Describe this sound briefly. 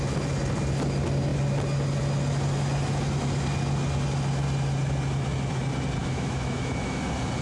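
An old car cruising at highway speed, heard from inside the cabin: a steady engine drone with road and wind noise.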